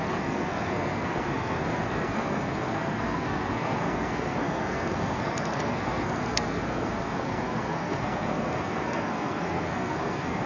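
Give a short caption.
Steady rushing of a swollen, muddy river in flood.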